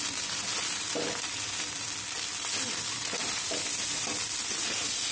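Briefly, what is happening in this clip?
Egg fried rice sizzling in a stainless-steel kadai while a metal spatula stirs and turns it.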